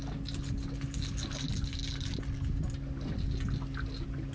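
Water lapping and splashing against a boat's hull, with scattered small knocks and a steady low hum underneath.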